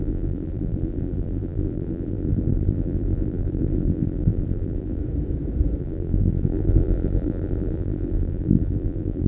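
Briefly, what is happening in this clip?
Steady low rumble of surf breaking against rocky sea cliffs, with wind buffeting the microphone.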